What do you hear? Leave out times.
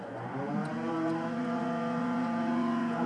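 Petrol engine of the neighbours' garden-cutting machine running.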